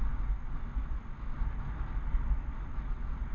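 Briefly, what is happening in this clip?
Steady low rumble of wind and trail vibration on the microphone of a camera carried on a mountain bike riding a dirt trail.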